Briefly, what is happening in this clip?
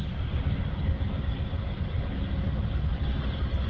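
Steady low rumble from a stopped Amtrak long-distance passenger train standing at the platform with its diesel locomotives idling.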